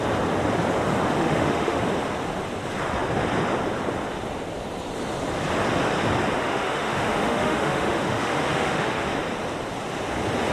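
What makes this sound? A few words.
ocean waves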